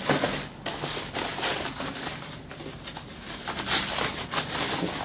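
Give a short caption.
Thin plastic bag crinkling and rustling as it is pulled off by hand, in uneven handfuls.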